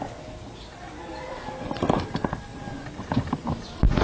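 Footsteps on a stone-tiled floor, faint at first, then a few sharp loud taps near the end.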